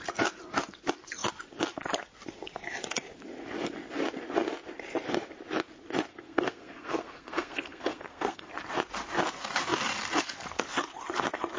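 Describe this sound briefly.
Close-miked crunching and chewing of shaved ice topped with passion fruit pulp: a continuous run of crisp crunches, bite after bite, with a few brief pauses.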